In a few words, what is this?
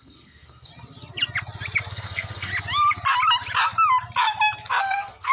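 dog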